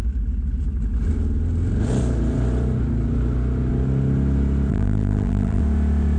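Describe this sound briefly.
Original Ford Maverick's engine running while driving along a gravel road, over a steady low rumble.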